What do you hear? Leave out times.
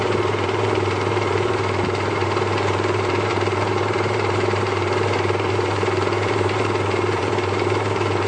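Pen maker's lathe running with a steady, constant hum while an ebonite pen part is worked in its chuck.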